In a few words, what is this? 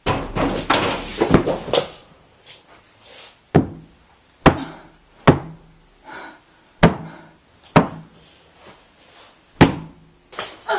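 banging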